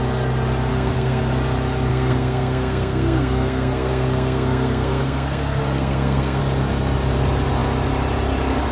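A boat's engine running steadily at speed, with wind and rushing wake water on the microphone.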